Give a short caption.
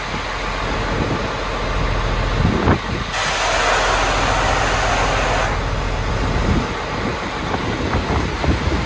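Mitsubishi Fuso Aerostar city bus kneeling on its air suspension.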